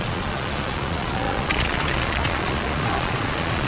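Steady, even hiss-like noise, with a few faint clicks about two seconds in.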